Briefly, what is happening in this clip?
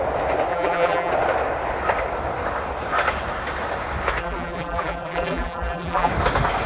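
Ichibata Electric Railway electric train approaching and running past, wheels clicking over the rail joints.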